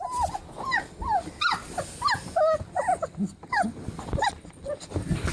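Three-week-old Goldendoodle puppies whining, a string of short, high cries that rise and fall, two or three a second.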